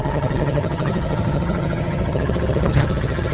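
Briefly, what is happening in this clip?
Fishing boat's engine running steadily at a constant speed.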